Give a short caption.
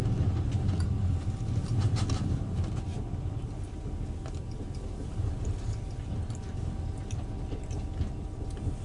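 Steady low rumble of a moving passenger train heard from inside the carriage, with a faint steady hum and occasional light clicks and rattles.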